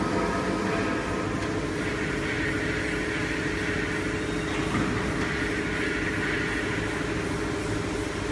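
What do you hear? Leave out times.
Light keel roll forming machine running, a galvanized steel profile feeding through its forming rollers with a steady mechanical hum and rumble.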